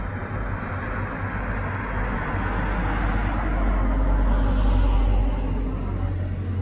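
A road vehicle passing by: tyre and engine noise with a low rumble that builds to its loudest about five seconds in, then fades away.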